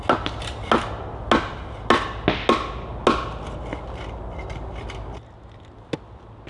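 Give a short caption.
Wooden mallet striking the wooden legs of a hewn log saw horse, driving them into their holes.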